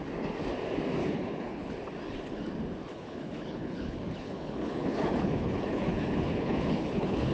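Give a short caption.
Surf breaking and washing up a sandy beach, swelling and easing several times, with wind buffeting the microphone.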